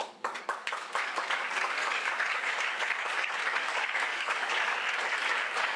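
Audience applauding: a few separate claps at first, swelling within about a second into steady, dense applause.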